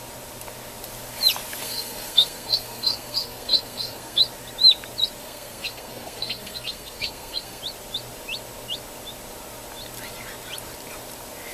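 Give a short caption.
Newly hatched domestic chick peeping.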